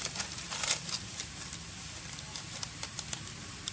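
Dry leaves and litter crackling and ticking in short irregular clicks as a young macaque rummages with its hands and head in a gap between stone blocks. The clicks cluster in the first second, then come scattered.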